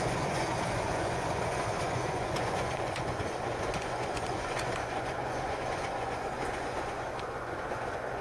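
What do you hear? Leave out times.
Narrow-gauge train behind Durango & Silverton steam locomotive #493 rolling away, its wheels rumbling with scattered clicks over the rail joints. It fades steadily as the train recedes.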